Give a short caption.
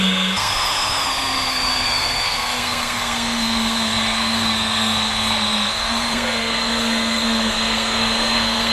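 Handheld rotary tool spinning a small abrasive polishing wheel against the metal parts of an antique coffee grinder.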